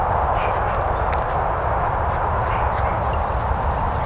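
Steady rumbling wind noise on a handheld microphone outdoors, with faint irregular footfalls on grass.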